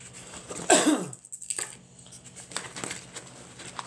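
Handling noise: scattered small knocks and clicks, with one short grunt about a second in whose pitch falls steeply, over a steady low hum.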